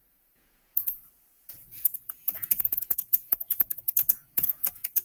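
Typing on a computer keyboard: after a near-silent start with a single click about a second in, a fast run of key clicks from about two seconds in.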